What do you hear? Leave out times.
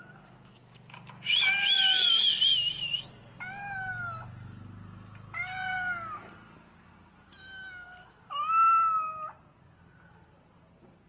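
Cat meowing again and again: about seven drawn-out meows that rise and fall in pitch.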